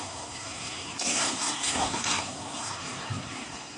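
Steel spatula stirring and scraping tomato rice in a metal kadai, clinking against the pan several times between about one and two and a half seconds in, over a faint steady sizzle.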